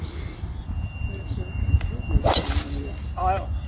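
Driver striking a black Volvik Vivid golf ball off the tee: a single sharp crack about two and a half seconds in.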